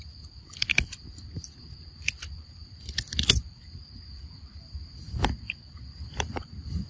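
A steady, high-pitched drone of crickets, with a handful of sharp, crisp crunches from monkeys biting and chewing green fruit. The loudest crunches come about half a second in and again about three seconds in.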